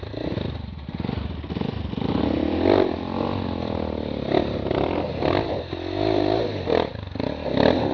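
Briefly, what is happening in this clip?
Dirt bike engine revving up and falling back again and again as it is ridden along a rough trail, with knocks and clatter from the bike over the bumps.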